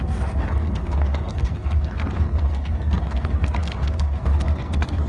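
Several horses walking, their hooves clip-clopping irregularly on dry, stony desert ground. A steady low rumble runs underneath and is the loudest part of the sound.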